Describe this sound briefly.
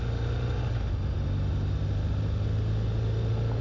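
2011 BMW R1200GS's boxer twin engine running under way, its pitch rising and falling several times with the throttle. Wind and road noise rush over the windshield-mounted camera.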